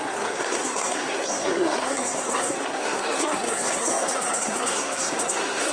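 Outdoor bushland ambience: brief high bird chirps scattered through, with light clicks and rustles and faint voices in the background.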